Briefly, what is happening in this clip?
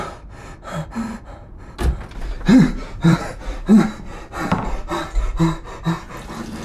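A string of short gasps and grunting breaths, each sliding in pitch.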